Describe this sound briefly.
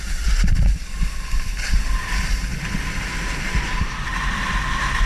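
Wind buffeting the microphone of a head-mounted action camera at skiing speed, with skis scraping and chattering over hard-packed, chopped-up piste snow.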